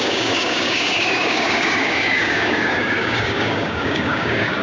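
Aero L-39 Albatros jet trainers flying past in formation: steady turbofan jet noise with a whine that slides steadily down in pitch as they go by.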